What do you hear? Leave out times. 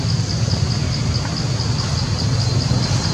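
Outdoor ambience: a steady low rumble.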